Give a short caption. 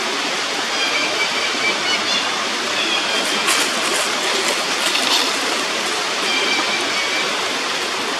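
Steady outdoor hiss.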